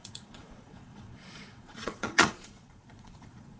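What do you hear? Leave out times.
Laptop keyboard keys tapped a few times with sharp clicks.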